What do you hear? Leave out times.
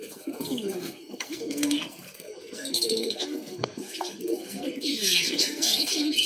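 Domestic pigeons cooing in repeated low, warbling phrases.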